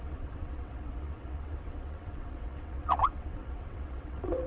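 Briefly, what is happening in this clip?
Steady low hum with faint steady tones above it on an otherwise silent broadcast feed: dead air during technical difficulties on a live show.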